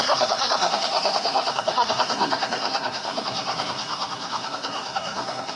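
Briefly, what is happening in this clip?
HO-scale model BR 50 steam locomotive and its tank-wagon train running past on the layout: a steady mechanical whir and wheel rumble on the track.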